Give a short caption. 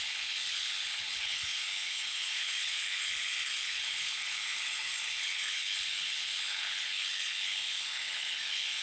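Electric sheep-shearing handpiece running with a steady high buzz as it cuts the fleece off a ram lamb.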